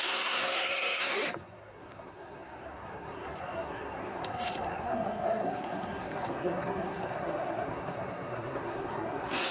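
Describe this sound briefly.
Cordless drill driving deck screws into a wooden stair tread.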